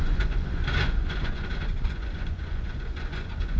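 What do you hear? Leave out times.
Wind rushing over the microphone of a rider on a high-spinning Star Flyer swing ride.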